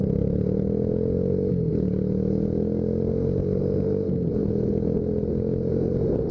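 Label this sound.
motorcycle engine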